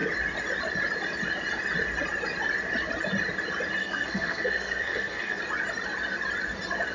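A steady high-pitched whine that holds one pitch without a break, over a faint crackle.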